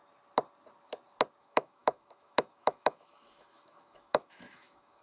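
A pen tip tapping and clicking on a writing tablet while a word is handwritten: about ten sharp clicks at uneven intervals.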